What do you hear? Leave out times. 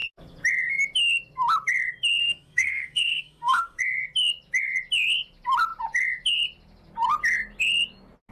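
White-rumped shama singing a fast run of loud whistled notes, many of them slurring downward.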